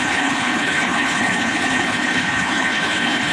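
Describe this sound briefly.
Shockwave jet truck's three Pratt & Whitney J34 turbojet engines idling.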